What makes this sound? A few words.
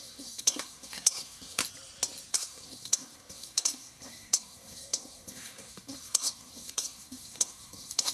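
spatula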